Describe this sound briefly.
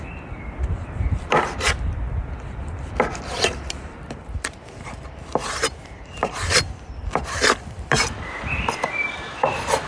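Kitchen knife cutting raw lamb testicles on a wooden cutting board.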